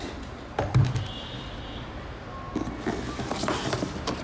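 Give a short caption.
Handling sounds of a sneaker and its cardboard shoebox.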